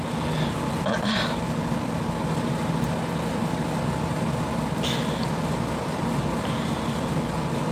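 Steady low background hum, with a short burst of voice about a second in and a much fainter one about five seconds in.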